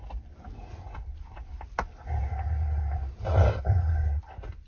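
Three-week-old Great Pyrenees puppies growling at each other as they play-fight. A low growl starts a little after two seconds in and lasts about two seconds, louder in the middle.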